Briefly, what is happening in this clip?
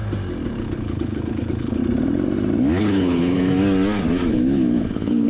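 Dirt bike engine under the rider.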